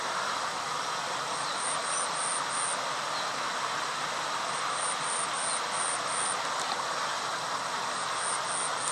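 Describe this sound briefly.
Steady outdoor hiss of insects and ambience, with a very high-pitched insect call.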